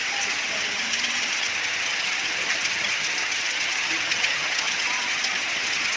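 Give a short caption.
Heavy rain pouring down onto trees and ground.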